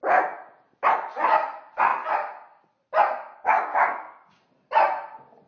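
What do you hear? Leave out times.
Small dog, a Yorkshire terrier, barking.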